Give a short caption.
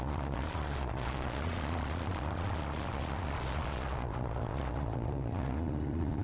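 Harley-Davidson 1997 Dyna Low Rider's Evolution V-twin running steadily at cruising speed, with heavy wind rushing over the microphone.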